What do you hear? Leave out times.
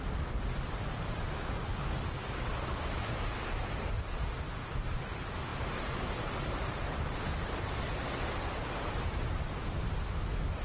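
Sea surf: waves breaking and foam washing up a sandy shore.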